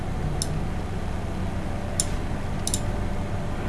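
Three faint computer mouse clicks over a low, steady background hum.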